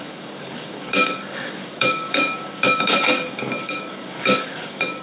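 A metal spoon pressing hard-boiled egg yolks through a sieve set on a glass bowl, clinking against the sieve and bowl: about eight sharp clinks, each with a short ringing tone.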